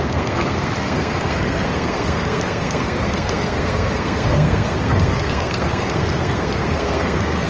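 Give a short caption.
Heavy rain pouring steadily on a paved street, a dense even hiss with no break.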